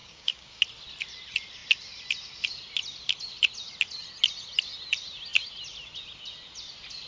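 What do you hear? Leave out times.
Songbirds singing in bouts of fast, high, repeated trilling notes.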